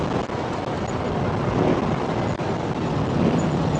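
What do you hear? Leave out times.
Steady rush of wind and road noise from riding a motorcycle through traffic, with no distinct engine note or sudden sounds standing out.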